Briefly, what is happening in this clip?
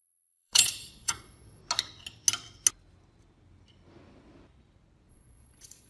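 Sharp metal clicks and ticks as pliers grip and turn the rusted pivot bolt of old tin snips to take them apart.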